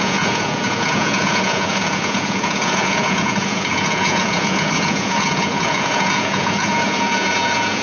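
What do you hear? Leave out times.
Powered roller clay crusher running steadily, a constant mechanical hum with a steady whine over it, as lumps of wet clay are fed between its rollers to crush out stones and shards.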